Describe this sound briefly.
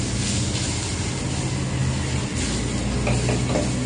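Onion-tomato masala with green chillies and spice powders sizzling in a stainless steel kadai as a steel spoon stirs and scrapes through it, with scattered clinks of spoon on pan.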